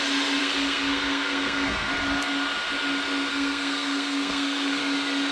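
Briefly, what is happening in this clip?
Creality Ender 3D printer running: its cooling fans hiss steadily under a steady whine from the stepper motors, which drops out briefly a few times as the print head moves.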